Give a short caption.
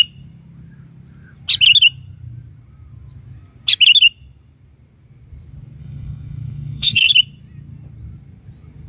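Sooty-headed bulbul calling.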